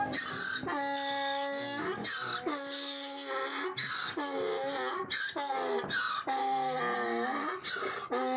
Sound effects > Animals
Donkeys - Two Donkeys Braying, Close Perspective
Recorded using an LG Stylus 2022, these donkeys in a trailer braying